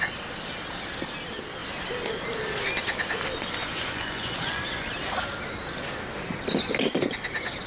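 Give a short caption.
Riverside outdoor ambience with songbirds chirping and singing throughout.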